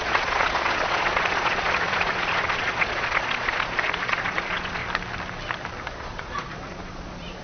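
Audience applauding: dense clapping that thins out and dies away over the last two seconds.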